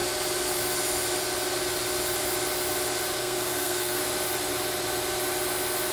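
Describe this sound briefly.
TIG welding arc on a metal pipe bend: a steady hiss and buzz with a constant hum underneath, unchanging throughout.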